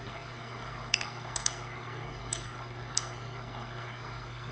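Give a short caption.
Computer mouse clicking: about a dozen short, sharp clicks at irregular intervals, some in quick pairs, as fill colours and handles are picked in a drawing program. A faint, low, steady hum runs underneath.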